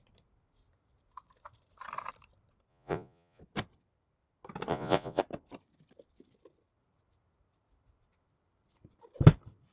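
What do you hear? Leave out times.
Handling sounds from assembling a PC case.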